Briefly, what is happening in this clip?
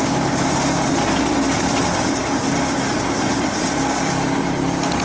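Remet RS80 branch logger's petrol engine running steadily.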